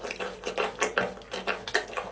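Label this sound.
capybara chewing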